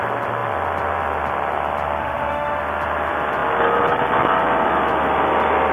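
Paramotor trike engine and propeller running steadily in flight, heard through a Sena helmet headset microphone. About four seconds in the pitch rises and it gets louder as the throttle is opened.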